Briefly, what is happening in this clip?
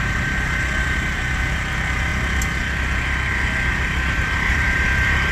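Small walk-behind farm machine running steadily as it is pushed along a soil bed, with a constant high whine over a low hum.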